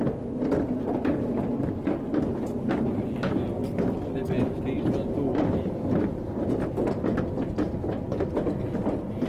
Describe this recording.
Following a person walking on the very pleasant pontoon, made in wood, over the Dijle river. Far away, the (also) pleasant sound of the OLV-over-de-Dijlekerk carillon.